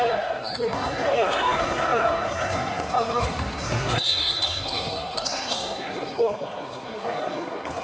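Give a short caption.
Basketball game in a large gym.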